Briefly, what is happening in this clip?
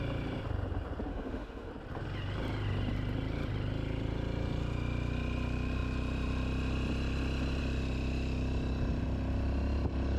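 Honda XR150L's single-cylinder four-stroke engine running steadily under way.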